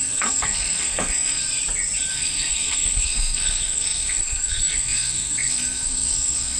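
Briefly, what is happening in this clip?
Steady high-pitched drone of insects in riverside forest.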